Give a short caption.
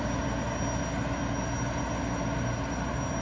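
Boeing 929 Jetfoil's gas turbines running steadily at idle with a high whine, the vessel still moored just before departure.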